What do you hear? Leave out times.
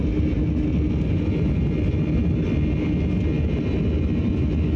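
Jet airliner's engines heard from inside the cabin during the takeoff roll: a loud, steady rush with a steady hum under it.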